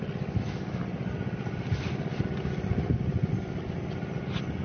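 A small engine running steadily: a continuous low drone with a faint steady whine above it, and one sharp click near the end.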